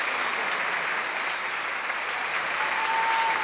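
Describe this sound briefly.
Theatre audience applauding steadily.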